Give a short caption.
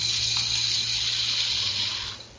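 Dry lentils poured from a plastic yogurt cup into a glass jar.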